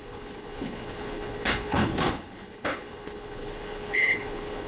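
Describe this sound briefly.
Clacks and knocks from loading a Consul built-in microwave oven and shutting its door, over a steady low hum.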